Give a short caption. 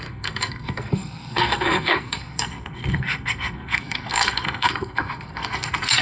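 Irregular small metallic clicks, taps and scrapes as the four screws and burr carrier of a Wug2-83a coffee grinder are fitted back by hand.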